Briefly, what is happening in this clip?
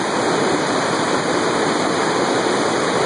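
High, muddy river water rushing over rocks and down a small waterfall.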